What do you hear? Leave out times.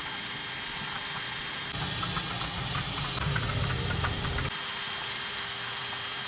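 Cordless drill running steadily at low speed, with a thin steady whine, driving a homemade blending rod through thick haleem in a large pot.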